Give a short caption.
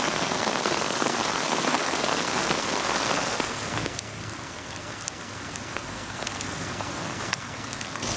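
Heavy rain falling: a steady, even hiss of downpour that changes in tone at several cuts.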